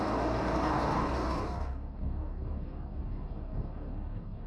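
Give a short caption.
An old Dodge truck's engine and drivetrain running as it drives along, with a steady low engine note and a whine that rises and falls with speed. The sound changes abruptly at a few points where the recording switches between cameras.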